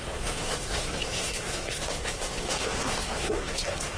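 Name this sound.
eating by hand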